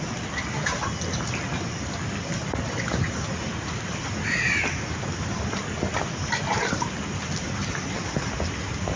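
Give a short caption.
Crows cawing several times in the background over faint squirts of milk into a steel bowl as a cow is milked by hand.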